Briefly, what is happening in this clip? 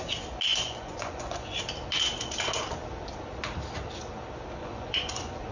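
Small bottle cap clicking and clattering on a hard floor as an African grey parrot pecks and flicks it with its beak: a scatter of sharp knocks, each with a short ringing tone, and a brief stretch of scraping as the cap is pushed along the floor.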